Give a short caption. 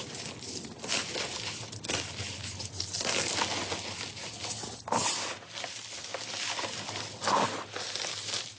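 Dyed pasted gym chalk blocks crushed and crumbled in bare hands: irregular dry crunching and crackling as the blocks break apart, with loose chalk powder rustling between the fingers.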